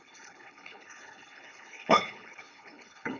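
Wooden spoon stirring watery masala gravy in a nonstick pot, with two sharp knocks of kitchenware, a loud one about one and a half seconds in and a softer one a second later.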